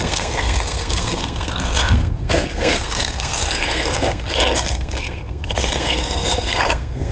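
A paver marking tool's scribe point scratching a cut line across clay pavers as the tool is slid along the edge restraint. There are three long strokes with short breaks between them, and it stops about a second before the end.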